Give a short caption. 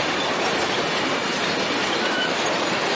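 CSX freight cars rolling past close by over a grade crossing: a steady rumble of wheels on rail with clickety-clack over the joints.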